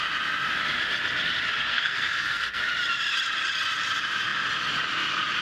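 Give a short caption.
A car's tyres squealing without a break as it spins donuts, the pitch wavering up and down.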